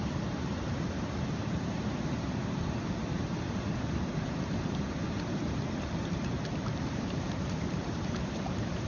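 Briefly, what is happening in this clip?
Steady rushing of a wide waterfall, a constant even noise with no breaks.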